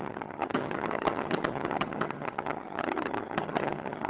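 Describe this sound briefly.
Aerial fireworks display.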